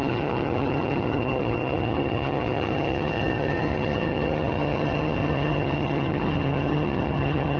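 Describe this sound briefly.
Diesel-electric freight locomotives working hard under load, pulling a heavy coal train up a grade: a deep, steady engine drone with a thin, high, steady whine held above it.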